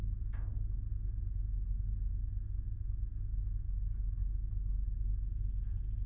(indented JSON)
{
  "title": "Utena, Lithuania, loops of rusty wire",
  "date": "2018-09-20 18:50:00",
  "description": "debris. some loops of rusty wire. contact mics.",
  "latitude": "55.52",
  "longitude": "25.58",
  "altitude": "98",
  "timezone": "Europe/Vilnius"
}